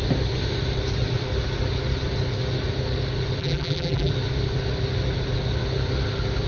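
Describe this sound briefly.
Steady low hum of a heating system's circulator pumps running.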